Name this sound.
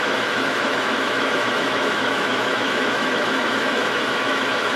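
milling machine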